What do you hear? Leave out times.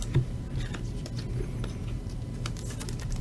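Baseball trading cards being flicked through and shuffled in the hands: faint, irregular light clicks and flicks of card edges.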